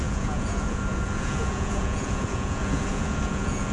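A steady low rumble with a faint constant hum over it, running evenly without clear breaks.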